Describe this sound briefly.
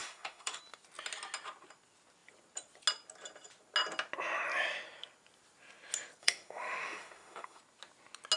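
Open-ended steel spanner working the nuts and bolts of a lathe faceplate setup: irregular metal clinks, taps and short scrapes.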